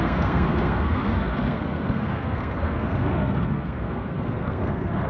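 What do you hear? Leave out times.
Two military jet fighters flying past: loud jet-engine roar.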